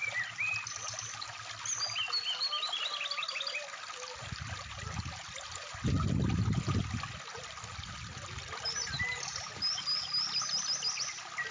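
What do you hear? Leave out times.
Brown-chested jungle flycatcher (SRDC) singing quick, varied whistled chirps over a steady trickling stream.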